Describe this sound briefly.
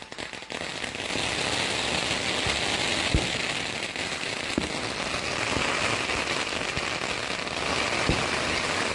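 Fireworks going off: long runs of dense crackling from crackling-star effects, with scattered bangs.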